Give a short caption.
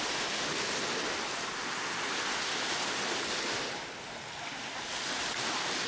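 Small lake waves breaking and washing up on a sand beach.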